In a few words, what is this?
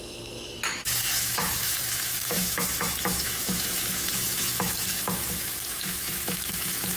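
frying food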